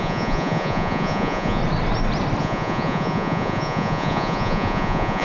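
Open-air field ambience with scattered faint bird chirps. Near the end comes a single sharp pop: a baseball smacking into a leather glove during a game of catch.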